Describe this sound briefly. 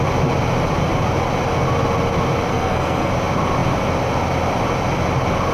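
Box truck cab at highway speed, about 60 mph: steady engine, tyre and wind noise with a low rumble and a steady whine running through it.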